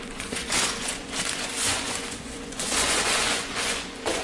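Clear plastic wrapping crinkling and rustling in irregular bursts as it is pulled off a large electric motor.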